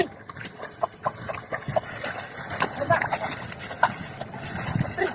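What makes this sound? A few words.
ploughman calls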